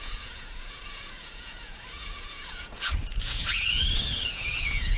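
A spinning reel whirring with a wavering pitch, set off by a sharp click about three seconds in, over low handling rumble.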